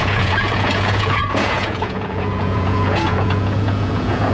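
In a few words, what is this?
tractor engine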